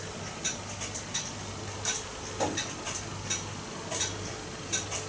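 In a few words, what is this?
dripping water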